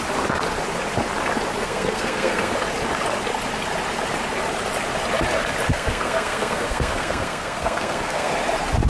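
Footsteps on a rocky forest trail: scattered scuffs and crunches over a steady rushing background, with a heavier run of low thumps near the end.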